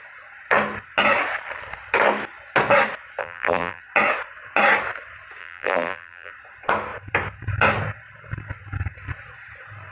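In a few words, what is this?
spatula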